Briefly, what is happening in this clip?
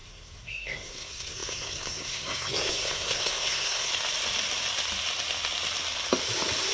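Sliced jackfruit seeds frying in oil in a metal wok, sizzling steadily, with a metal ladle scraping and clinking against the pan as they are stirred.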